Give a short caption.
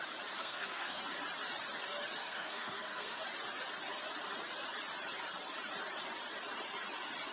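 Steady rush of water from a waterfall and the rocky stream below it.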